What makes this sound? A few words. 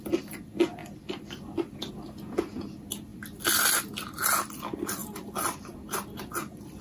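eating fries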